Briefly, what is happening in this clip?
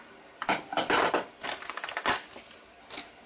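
Plastic bag of shredded coconut crinkling and rustling in irregular bursts as it is handled and pulled open.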